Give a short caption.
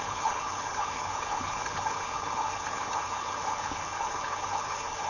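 Steady underwater ambience: an even hiss with several thin steady tones, and frequent faint, short clicks scattered through it.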